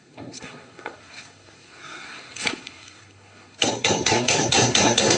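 Small hammer tapping metal on a Morris Minor's rear brake backplate assembly, driving a stiff part into place. After a few light clicks of parts being handled, quick even taps begin almost four seconds in, about six a second, with a faint metallic ring.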